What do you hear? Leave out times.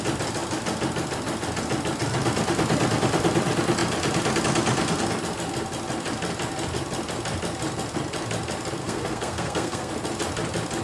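CNY E900 computerized embroidery machine stitching a design.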